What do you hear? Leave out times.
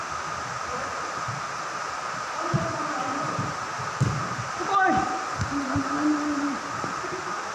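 Players shouting and calling to each other during a futsal game over a steady background hiss.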